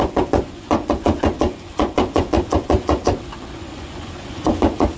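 Kitchen knife rapidly striking a cutting board, about seven strokes a second, while fresh ginger is cut into thin strips. The strokes come in runs, with a pause of about a second a little past the middle.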